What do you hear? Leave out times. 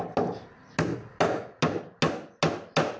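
Hammer blows on wood, about fifteen in all: a few spaced strikes.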